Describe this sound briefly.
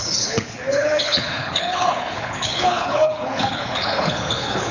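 Basketball game play in a gym: shouting voices, the ball bouncing on the court, and echo from the hall.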